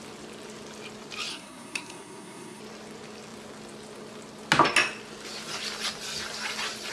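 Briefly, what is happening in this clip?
A utensil scraping and clicking against a wok while stirring vegetables in a thickened sauce, over a soft sizzle.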